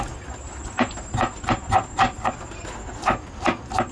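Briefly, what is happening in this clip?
Kitchen knife chopping garlic and shallots on a cutting board.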